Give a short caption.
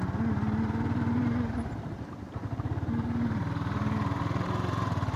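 Yamaha R15 motorcycle's single-cylinder four-stroke engine running under way on a dirt road, its note shifting up and down with the throttle, over a steady low rumble of wind and tyres.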